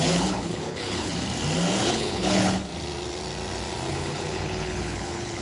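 Demolition derby vans and trucks with their engines revving hard while they shove against each other. The pitch climbs in two surges about two seconds apart over a steady engine din.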